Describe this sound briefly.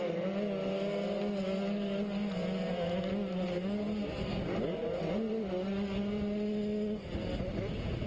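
Motocross bike engines racing together in a pack at full throttle.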